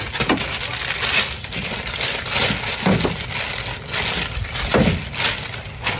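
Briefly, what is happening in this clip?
A small package being opened and handled: packaging crinkling and rustling, with about six sharp crackles or rips spread through.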